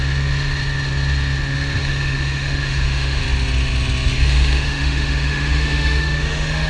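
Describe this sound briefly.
Snowmobile engine running under way.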